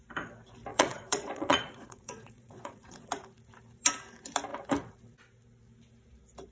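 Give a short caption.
A silicone spatula stirring whole mushrooms in broth in a stainless-steel saucepan, with a run of sharp clicks, knocks and scrapes against the pot.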